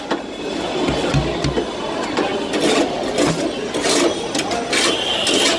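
Two metal spatulas chopping and scraping ice cream mix on a cold steel pan: a fast, irregular run of metal clacks and scrapes, with a few dull thuds about one to one and a half seconds in.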